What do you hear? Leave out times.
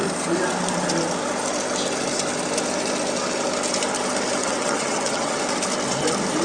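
Aquarium equipment, a pump or filter, running with a steady hum over a wash of moving water.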